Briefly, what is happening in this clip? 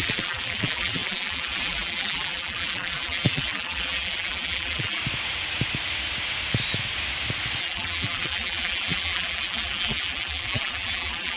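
A large flock of European starlings passing overhead, heard as a steady, dense hiss of many birds.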